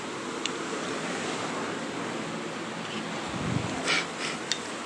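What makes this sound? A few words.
rustling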